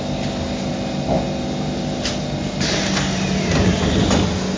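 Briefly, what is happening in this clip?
Kawasaki C151 metro train heard from onboard, its permanent-magnet synchronous traction motors giving a steady whine over the running noise.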